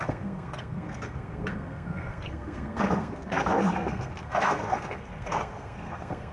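Gritty scraping and crunching of concrete being worked by hand, in several short bursts that come mostly in the second half, over a steady low rumble.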